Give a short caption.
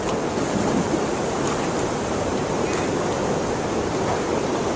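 River water rushing over rocks in rapids, a steady, even rushing.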